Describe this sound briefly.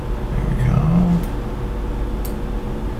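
Scattered computer mouse clicks, about seven in all, over a steady low electrical hum.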